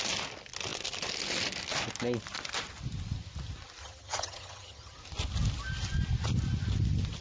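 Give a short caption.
Thin plastic wrapping crinkling and tearing in a run of sharp crackles as it is pulled off a new wire grill rack.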